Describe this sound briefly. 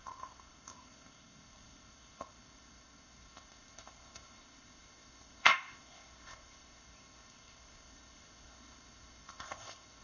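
Kitchen knife chopping through carrot onto a bamboo cutting board.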